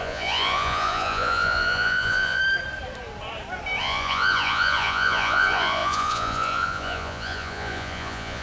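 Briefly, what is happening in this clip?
Emergency-vehicle siren sounding.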